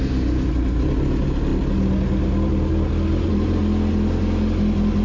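Kawasaki Z1000's inline-four engine, fitted with an SC-Project full titanium exhaust, catching on a cold start with a sharp burst right at the beginning, then idling steadily and loudly.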